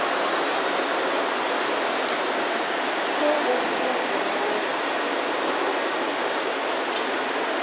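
Airport people-mover train running along its guideway and slowing into a station, heard from inside the car as a steady rumble and hiss, with a faint high whine over it from about one and a half seconds in.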